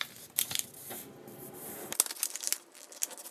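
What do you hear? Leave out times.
A sheet of brown paper rustling and crackling as it is slid, folded over along its diagonal and creased flat by hand, with sharp little crackles at each press.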